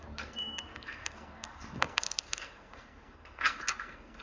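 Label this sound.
handling noise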